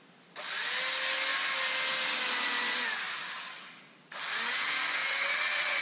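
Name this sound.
electric motor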